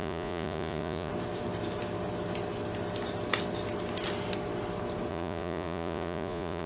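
Art supplies handled on a table over a steady room hum: a single sharp click about three and a half seconds in, a few small clicks just after, then faint soft dabs of paint being put on paper near the end.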